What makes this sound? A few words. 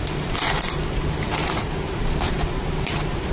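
clicks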